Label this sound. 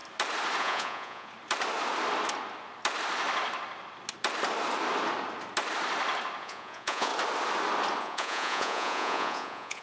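pistol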